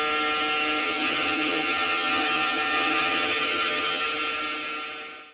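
A steady droning hum of several held tones over a hiss, fading out near the end.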